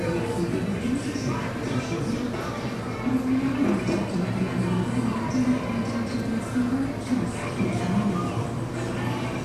Strip District, Pittsburgh, PA, USA - greyhound station
greyhound station, pittsburgh
24 January 2011, 18:53